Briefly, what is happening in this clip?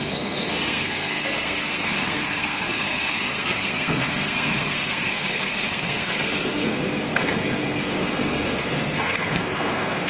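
Loud, steady industrial machinery noise in a foundry workshop: a dense rushing hiss over a low hum.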